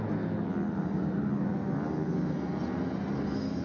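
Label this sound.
dirt bike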